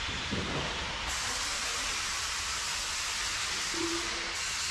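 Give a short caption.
Electric 1/10-scale short course RC trucks racing on the track: a steady hiss of tyres and drivetrains, with faint motor whines rising and falling in pitch.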